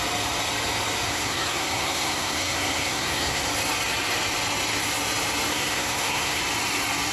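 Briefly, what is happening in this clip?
Homemade band sawmill running steadily, its band blade sawing through a waterlogged, rotting wadang log.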